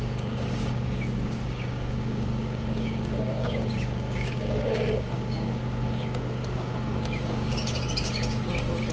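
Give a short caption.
A rooster pecking grain from a stainless steel bowl, its beak clicking against the metal in short runs.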